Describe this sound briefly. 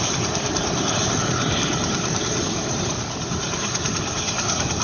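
Mil Mi-17 transport helicopter running on the ground with its rotors turning: loud, steady turbine and rotor noise.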